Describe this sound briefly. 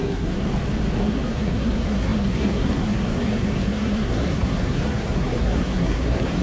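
2023 Honda Civic Type R's stock turbocharged 2.0-litre four-cylinder heard from inside the cabin under hard acceleration. The engine note climbs in steps, each rise cut by a drop at a gear change.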